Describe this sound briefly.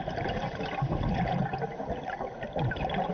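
Scuba diver breathing through a regulator underwater.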